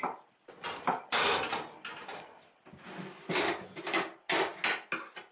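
A kitchen cutlery drawer pulled open and the cutlery in it clattering as it is rummaged through and a knife is taken out: a string of irregular clattering bursts, loudest about a second in and again around three and a half to four and a half seconds in.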